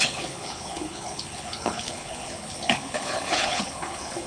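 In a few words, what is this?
frying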